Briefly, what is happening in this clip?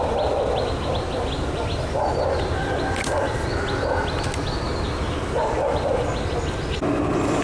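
Chickens clucking, with small birds chirping and several sharp clicks or snaps.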